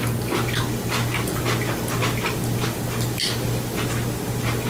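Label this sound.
chewing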